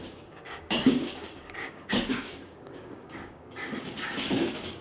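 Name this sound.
dog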